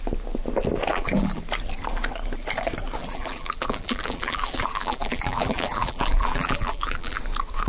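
Close-miked eating sounds: chewing and crunching on a chicken quesadilla and fries, with wet mouth sounds and a steady run of small irregular crackles.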